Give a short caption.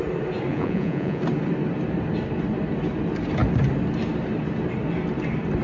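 Steady mechanical running noise with a low hum, with a few light clicks and knocks as wiring and trim are handled under the dash.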